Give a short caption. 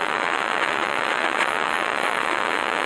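Shallow mountain stream running over rocks and a small cascade: a steady, even rush of water.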